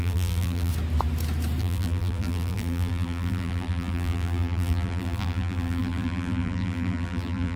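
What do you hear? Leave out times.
JCB tracked excavator's diesel engine running steadily under working load as the machine digs and swings, a low even hum with a few faint clicks and knocks on top.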